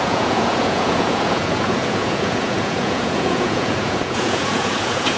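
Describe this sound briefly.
Steady rushing of a mountain river and its waterfall cascade, an even wash of water noise.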